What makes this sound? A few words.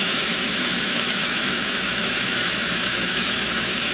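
frying steak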